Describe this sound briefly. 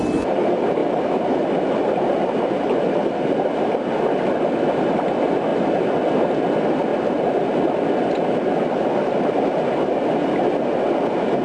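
Aquarium water bubbling and rushing steadily, the running sound of a tank's filtration and aeration.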